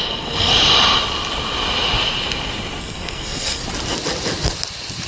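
Garden hose spraying water onto a boat trailer: a steady hiss of spray that swells about half a second in, then settles, with two sharp clicks near the end.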